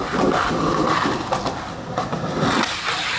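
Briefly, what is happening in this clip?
Skateboard wheels rolling over rough asphalt, broken by several sharp knocks and claps of the board.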